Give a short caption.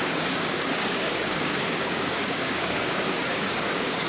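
Rushing mountain stream tumbling over rocks.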